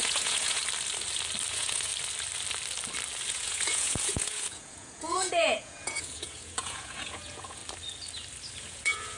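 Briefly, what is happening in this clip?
Sliced onions dropped into hot oil in an iron kadai: a sudden loud sizzle as they go in, kept up while a steel ladle stirs them.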